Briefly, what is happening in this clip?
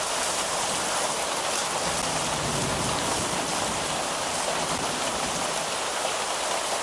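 Steady rain with rolling thunder.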